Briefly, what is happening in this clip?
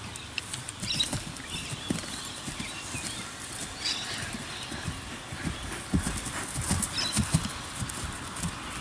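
Horse's hoofbeats on grass as it circles on a long lead rope.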